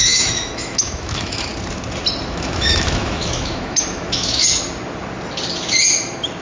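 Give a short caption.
A flock of caged lovebirds chattering in high, shrill chirps.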